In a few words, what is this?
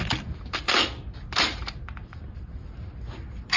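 assault rifle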